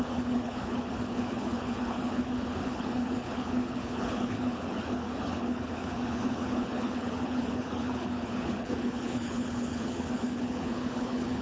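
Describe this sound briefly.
SEPTA Silverliner IV electric multiple-unit commuter train pulling out of the station, with a steady hum and the noise of its wheels rolling on the rails.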